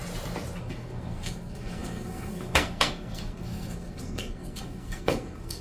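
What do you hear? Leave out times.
Hands mixing and scooping rice and curry on steel plates: scattered clicks and taps of fingers against the metal.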